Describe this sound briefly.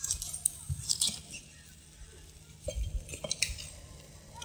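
Charcoal embers crackling and popping under a whole tandoori chicken roasting on a spit.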